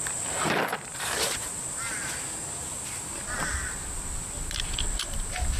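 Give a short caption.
Steel sockets and a ratchet clinking and knocking as they are handled in a plastic tool case.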